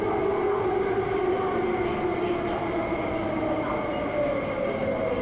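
An MTR SP1900 electric train heard from inside the passenger car while running: a steady rumble of wheels and car body. Over it the traction motor whine falls slowly in pitch as the train slows, with a steady high tone and occasional faint clicks.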